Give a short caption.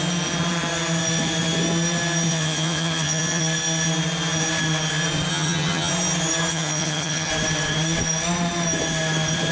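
SIS Labs Detach Y6 hexacopter, six brushless motors on three coaxial arms, hovering with a steady propeller hum.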